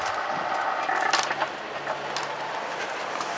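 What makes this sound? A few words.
train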